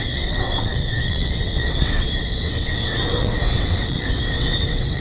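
Steady nighttime chorus of crickets, a continuous high-pitched trill at two pitches, over faint low background rumble.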